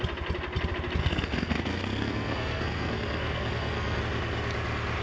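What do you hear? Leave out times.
Snapper Z2004K zero-turn mower's 20-horsepower Kohler Magnum engine running just after starting, with the blades not yet engaged.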